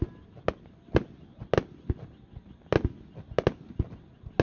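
Traditional Japanese aerial firework shells bursting in the sky, a run of sharp bangs about two a second at uneven spacing, each with a short echo.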